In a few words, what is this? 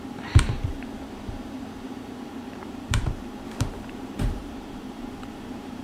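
computer clicks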